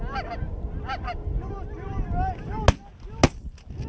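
Geese honking repeatedly as a flock comes in, then shotgun shots: two about half a second apart, with another right at the end, and the honking breaks off as the shooting starts.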